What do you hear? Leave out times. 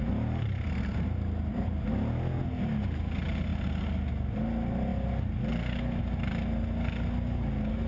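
ATV engine running steadily as it is ridden along a dirt trail.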